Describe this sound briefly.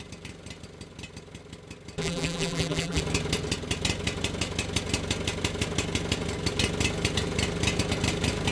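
Tractor engine running with a fast, steady beat.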